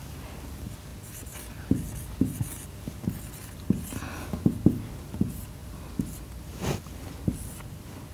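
Marker pen writing figures on a whiteboard: a string of irregular sharp taps and short scratchy strokes as each digit is drawn.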